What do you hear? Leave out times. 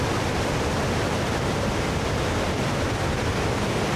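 Large waterfall: a steady, unbroken rush of falling water, even and hiss-like.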